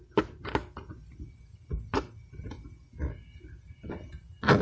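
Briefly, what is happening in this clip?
Irregular knocks, taps and clicks from hands working the truck's plastic front-end trim and push-pin clips, some louder clusters of clunks, over a faint steady hum.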